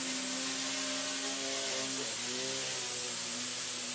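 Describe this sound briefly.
Small quadcopter's electric motors and propellers running steadily in flight, with a thin high whine held on top.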